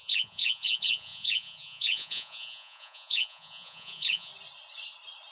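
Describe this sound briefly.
Budgerigars chirping.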